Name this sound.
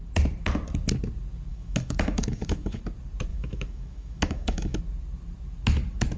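keyboard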